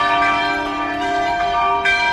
Katarina-Sofia, Södermalm, Stockholm, Suecia - Bells
Campanes.
Bells.
Campanas.